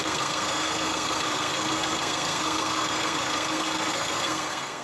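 Diesel engine idling steadily on a test run after its turbo and intercooler have been repaired; near the end the sound dies away as the engine stops.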